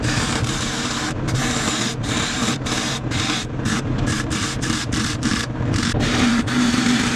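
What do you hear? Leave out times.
Bowl gouge cutting a spinning end-grain cherry bowl blank on a wood lathe: a loud, rough scraping of the tool on very hard wood, cut by many brief gaps as the tool comes off the wood, over the lathe's steady low hum.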